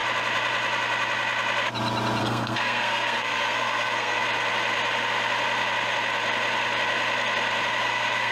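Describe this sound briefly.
Old knee-type milling machine running steadily while milling a metal barrel-clamp part.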